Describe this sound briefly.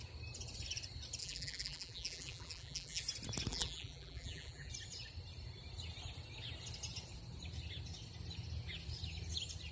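Songbirds chirping faintly in a dawn chorus, many short scattered calls, over a steady high tone and a low background rumble.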